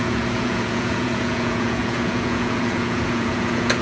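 Steady hum of a biosafety cabinet's blower: an even rush of air with a low constant tone. A light click near the end.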